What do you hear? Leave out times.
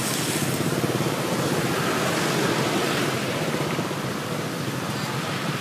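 Roadside traffic noise with a steady engine hum underneath.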